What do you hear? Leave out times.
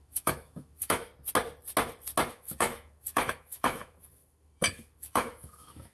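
Hammer striking a wooden board laid across a Sea-Doo jet pump housing, driving a new Delrin wear ring into the housing.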